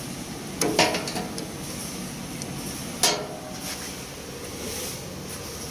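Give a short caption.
Steel needle-nose pliers knocking against a truck cab's sheet-metal panel: a light tap.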